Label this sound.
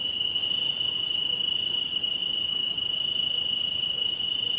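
cricket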